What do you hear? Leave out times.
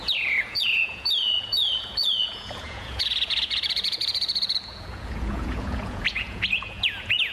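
Small songbird singing loud, fast phrases of sharp, high chirps that sweep up and down, broken by short pauses, with quick rattling runs of notes a few times.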